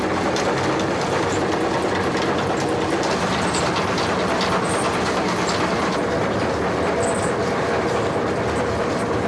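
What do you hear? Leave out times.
Cotton-ginning machinery running steadily: a constant mechanical rattle over a low hum.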